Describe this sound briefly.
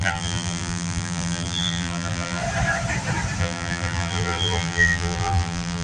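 Freight train of covered hopper cars rolling slowly past: a steady low rumble of wheels on rail.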